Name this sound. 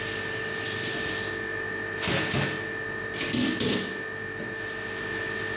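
kitchen sink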